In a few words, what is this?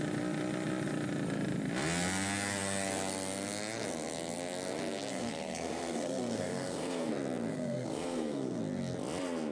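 motorcycle engine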